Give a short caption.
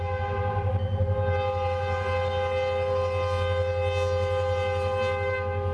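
Canadian Pacific diesel freight locomotive sounding its multi-chime air horn in a long chord blast.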